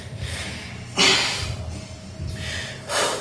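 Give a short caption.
A man breathing hard and loudly.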